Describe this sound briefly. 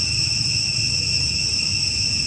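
A chorus of insects buzzing in one continuous high, shrill drone that holds steady the whole time, over a low rumble.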